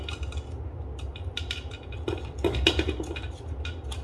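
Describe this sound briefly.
Plastic parts of a foaming soap dispenser clicking and rattling as its pump unit, tubes and housing are handled.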